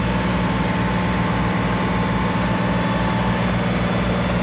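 Sailboat's stern-mounted outboard motor running steadily under way, a constant low drone that does not change in pitch or level.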